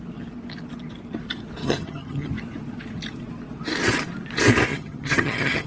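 Eating hot and sour sweet potato noodles: quiet chewing, then three loud slurps as the noodles are sucked up from the bowl in the second half.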